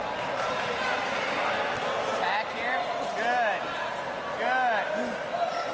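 Wrestling shoes squeaking on the mat: short squeals that rise and fall in pitch, several times in the second half, over the steady din of a busy sports hall with voices.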